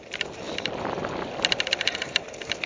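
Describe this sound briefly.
Mountain bike descending rough dirt singletrack at speed: a steady rush of tyre and wind noise.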